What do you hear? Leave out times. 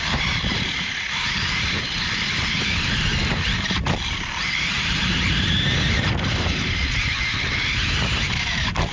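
Onboard sound of a Team Associated 1/10-scale electric off-road buggy racing: the motor and drivetrain whine rises and falls in pitch as the throttle goes on and off. Tyre rumble and hiss from the dirt run under it, with occasional sharp knocks.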